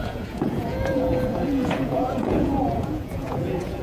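Tennis racket striking an orange low-compression ball twice, about two seconds apart, the second hit the louder, as in a rally on a clay court. People talk in the background throughout.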